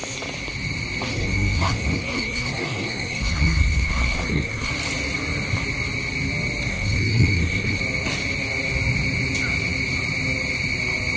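Steady high-pitched drone of an insect chorus, several even tones held without a break. A few low rumbles on the microphone come and go, the strongest about three and a half to four and a half seconds in.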